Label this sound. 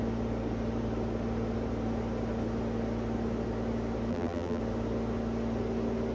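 skid steer engine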